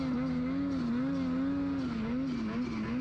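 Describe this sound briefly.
2021 Ski-Doo turbo snowmobile's two-stroke engine revving under load in deep powder.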